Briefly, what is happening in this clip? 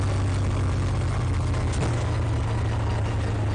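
Stock race car's V8 engine running steadily under power as the car laps the track, heard loud from inside the cockpit.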